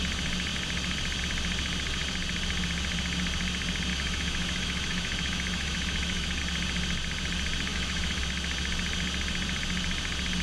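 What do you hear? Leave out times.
Steady drone of an aircraft's engines in flight, heard inside the cockpit: a deep hum with a steady whine above it, unchanging in pitch and level.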